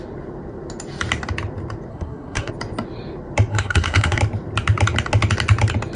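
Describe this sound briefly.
Filco Minila R mechanical keyboard with Glorious Panda tactile switches being typed on, its Costa stabilizers freshly lubed to cut rattle.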